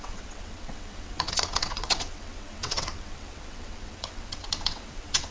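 Computer keyboard typing: three short runs of keystrokes, about one, two and a half and four to five seconds in, over a steady low hum.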